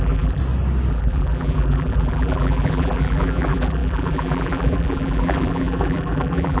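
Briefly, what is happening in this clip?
Shantui bulldozer's diesel engine running under load, a steady deep drone, with scattered clanks from the machine working.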